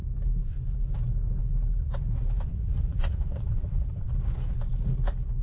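Inside a Maruti Suzuki Celerio driving slowly over a rough dirt track: a steady low rumble of engine and tyres, with about five sharp knocks scattered through it as the car goes over the bumpy surface.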